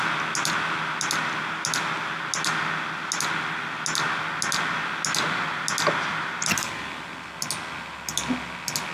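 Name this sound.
computer mouse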